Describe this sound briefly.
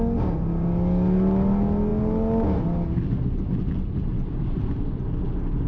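Audi RS3's turbocharged 2.5-litre five-cylinder engine, heard from inside the cabin, accelerating hard.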